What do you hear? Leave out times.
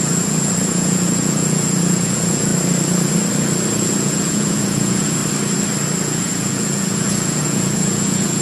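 Steady high-pitched insect chorus, one unbroken tone.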